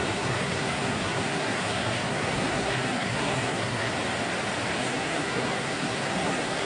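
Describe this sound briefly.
Steady rain falling, an even hiss that does not change.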